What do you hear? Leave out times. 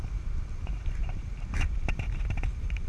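Low rumble of wind on the microphone of a camera moving along a paved path, mixed with the roll of wheels on the pavement, and a dozen or so sharp clicks and rattles at irregular moments.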